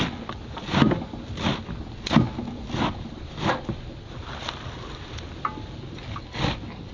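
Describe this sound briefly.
Large cleaver chopping fresh leafy greens on a metal tray.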